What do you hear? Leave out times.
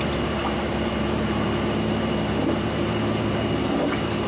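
Steady low mechanical hum from a running machine, with a couple of faint soft knocks from a knife working through a tuna fillet on the cleaning table.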